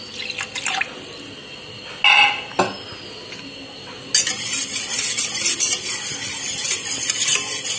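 A sharp clink of a vessel on the steel bowl just under two and a half seconds in, then, from about four and a half seconds in, water poured in a steady stream into a steel bowl of whisked curd.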